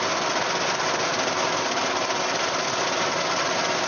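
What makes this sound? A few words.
lathe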